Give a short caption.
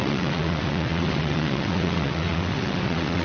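Passenger ferry's engines running steadily at cruising speed, a constant low drone, with the propeller wash churning and rushing in the wake at the stern.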